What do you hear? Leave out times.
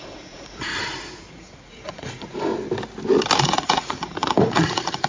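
Plastic Blu-ray keep case being picked up and handled, with rustling and scraping.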